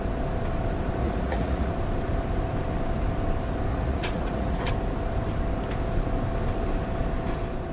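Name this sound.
room hum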